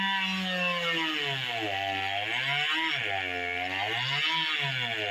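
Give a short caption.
Chainsaw cutting into a tree trunk, its engine pitch rising and sagging again and again as the throttle and the load on the chain change.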